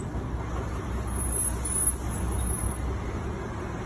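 Steady low rumbling background noise, with a brief click right at the start and a small knock about one and a half seconds in.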